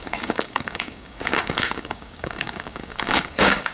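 Snack bag of cassava strips crinkling as it is handled, in irregular crackles, with one sharper, louder crackle near the end.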